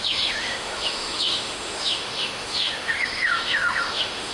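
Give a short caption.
Small birds chirping faintly, many short high chirps throughout, with a couple of longer downward-sliding calls.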